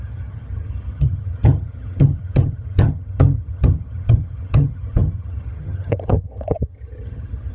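A roofing hammer tapping wall anchors into drilled holes: about ten sharp strikes at roughly two a second, then a few lighter knocks.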